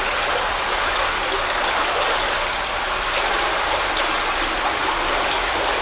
Soundscapes > Nature
A recording of water from a small stream passing through a trash screen.
ambience, field, flowing, Re, recording